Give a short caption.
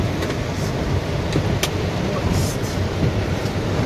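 Steady low rumble of a car's engine and tyres heard from inside the cabin while driving on a rain-wet road, with a few light ticks scattered through it.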